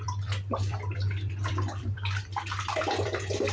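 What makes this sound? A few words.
mud plastering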